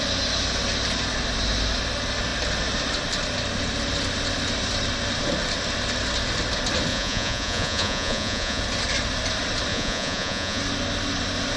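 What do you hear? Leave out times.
CAT 320D hydraulic excavator's diesel engine running steadily under load as it digs and swings, with the dump truck's diesel running alongside.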